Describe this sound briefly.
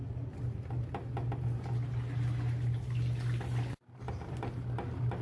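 Twin-tub washing machine motor running with a steady low hum.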